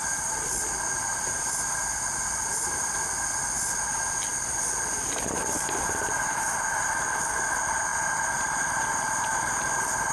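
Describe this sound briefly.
Night insect chorus: steady high trilling with a faint regular pulse of chirps above it and a lower steady drone beneath.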